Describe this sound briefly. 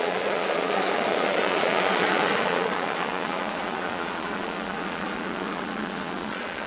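Car and street noise.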